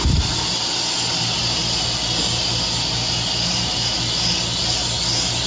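Sky Viper Nano toy quadcopter flying indoors, its tiny propellers giving a steady whir and hiss, with a couple of brief louder low sounds in the first half-second.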